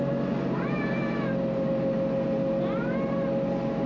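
Tractor engine running steadily, heard from inside the enclosed cab. Three short high cries that rise and then fall come about two seconds apart.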